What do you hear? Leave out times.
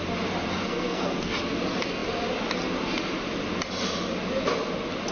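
Steady restaurant dining-room din with a hum, with frequent short clinks of a metal spoon and fork against a plate.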